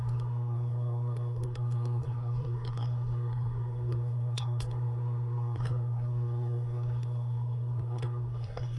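Adler 373 industrial sewing machine's motor humming steadily at rest, the needle not stitching, with scattered light clicks from leather pieces being handled.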